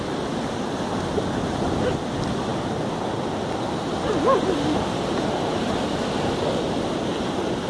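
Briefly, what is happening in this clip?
Surf breaking and washing over rocks in a steady rush.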